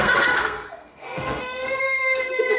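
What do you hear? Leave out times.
A toddler's voice: a short noisy burst of vocalizing.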